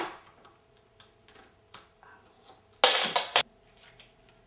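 Playing cards being handled at the table: a sharp clack just after the start, then a short, loud riffling burst of the deck about two and a half seconds in, with faint clicks between.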